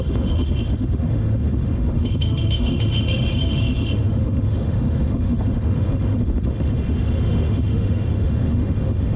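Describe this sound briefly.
Dense motorbike street traffic heard from a moving bike: a steady rumble of engines and road noise, with horns beeping a few times.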